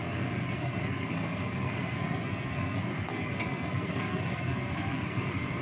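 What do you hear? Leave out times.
Steady rushing noise of a gas stove burner heating a wok of cooking oil, with a few short faint clinks now and then.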